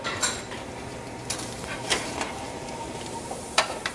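Metal spatula scraping and clicking against a sheet pan while roasted sweet potato wedges are flipped: a handful of short, light clinks and scrapes spread through the few seconds.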